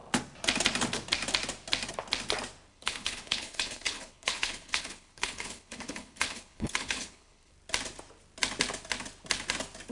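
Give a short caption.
Manual typewriter being typed on: quick runs of sharp key strikes with short pauses between the runs.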